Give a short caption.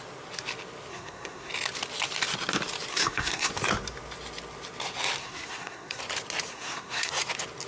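Sheet of book paper rustling and crinkling as it is handled and slid under a circle paper punch, with a few sharp clicks.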